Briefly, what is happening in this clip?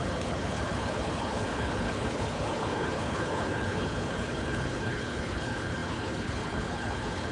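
Steady mechanical hum and hiss, even in level throughout, with a few faint steady tones running through it.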